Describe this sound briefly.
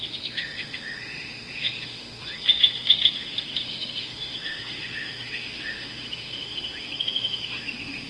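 Several birds calling and chirping in quick, overlapping phrases, over a steady high insect drone.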